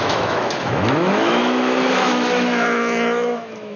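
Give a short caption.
Rally car engines at full throttle on a gravel stage.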